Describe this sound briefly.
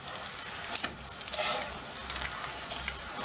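Egg-dipped bread slices sizzling in hot oil in a frying pan, with several sharp clicks of metal tongs against the pan as the slices are lifted and turned.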